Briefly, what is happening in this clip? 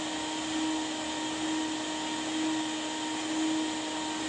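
Stainless-steel drum canister wet/dry vacuum cleaner running steadily while its hose nozzle is worked over fabric chair seats: a constant motor hum with a steady whine, swelling slightly in loudness now and then.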